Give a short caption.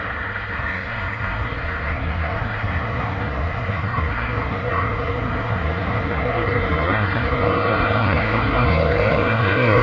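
Twin Pratt & Whitney JT9D turbofans of a 1983 Boeing 767-231 freighter at takeoff power, growing steadily louder as the jet comes closer on its takeoff roll. Rising whining tones ride over a roar and a deepening low rumble.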